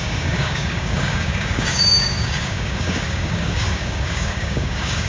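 CSX freight train's open-top hopper cars rolling past: a steady low rumble with a few wheel clacks over rail joints, and a brief high wheel squeal about two seconds in.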